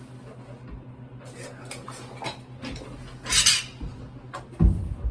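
Steel bar clamps clinking and knocking as they are set and tightened on a wooden framing member, with a short scrape about three and a half seconds in and a knock near the end.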